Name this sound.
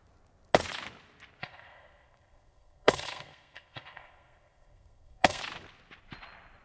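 rifle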